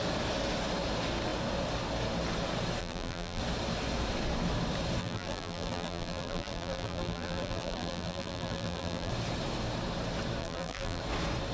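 Machinery of a Doppelmayr detachable chairlift station running: a steady low rumble with a held whine as the chair travels through the terminal. A few sharp clicks come through it, the clearest about two-thirds of the way in.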